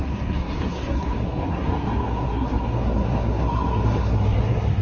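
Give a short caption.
Tractor engine running steadily under load while hauling a manure spreader: a low drone with a faint high whine that drifts slightly lower.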